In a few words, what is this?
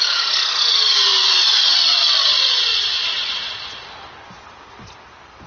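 power saw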